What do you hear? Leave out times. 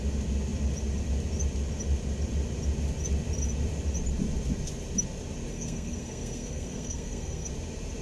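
Inside a moving shuttle bus: a steady heavy engine and road rumble, with faint light ticking at a regular pace high above it. Before that comes a quieter steady low hum.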